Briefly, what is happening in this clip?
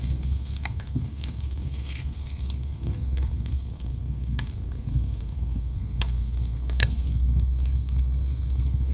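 Campfire embers and burning bamboo crackling faintly, with scattered small ticks and about five sharper pops, under a fish roasting on a bamboo skewer.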